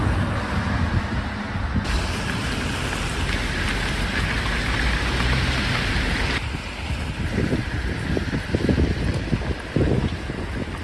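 Outdoor city street ambience: a steady hiss of traffic with wind rumble on the microphone, changing abruptly a couple of times where the shots are cut, with a few irregular low thumps in the later part.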